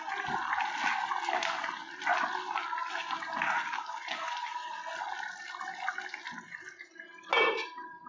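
Thick curry gravy bubbling and spluttering in a pan while a wooden spatula stirs it with wet, squelching sounds. Near the end, a glass pan lid is set down on the pan with one sharp, ringing clink.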